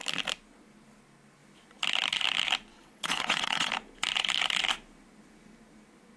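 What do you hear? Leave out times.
Mechanical keyboard typing: a gasket-mount 75% board with an aluminium plate, lubed Tealios V2 linear switches and NK Silk Yellow switches under GMK doubleshot ABS keycaps, typed in about ten short, fast bursts of keystrokes with brief pauses between them.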